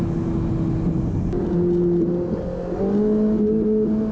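Ferrari 458 Italia's 4.5-litre flat-plane-crank V8 running at a steady pitch. After a brief dip in level, its pitch steps up about three seconds in.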